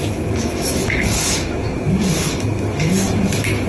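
Soft rustling of a fine-tooth comb drawn through hair while a section is parted off, with a few small clicks from handling the comb and hair clip.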